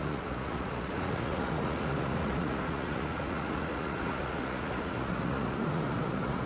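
Yamaha YB125SP's 125 cc single-cylinder four-stroke engine running at a steady road speed, mixed with a steady rush of wind and road noise on the action camera's microphone.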